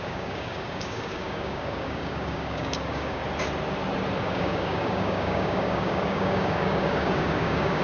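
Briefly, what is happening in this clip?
DB class 294 (V90) diesel-hydraulic shunting locomotive approaching, its engine drone growing steadily louder as it nears.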